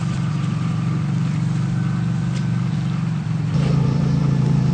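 A steady low motor drone, growing a little louder and shifting in pitch about three and a half seconds in.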